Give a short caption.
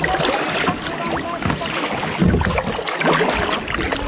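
River water splashing and gurgling against the bow of a Pelican kayak as it moves through choppy current.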